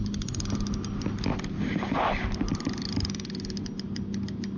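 Fishing reel ticking rapidly as the angler works a fish snagged under submerged timber, in two runs broken about two seconds in by a short rush of noise. A low steady hum runs underneath.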